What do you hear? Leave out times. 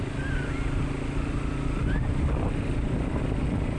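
Motorcycle engine running steadily while riding over beach sand, with wind rumbling on the microphone.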